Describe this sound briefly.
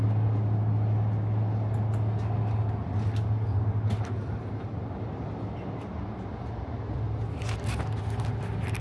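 Cabin noise inside an Iryo high-speed train.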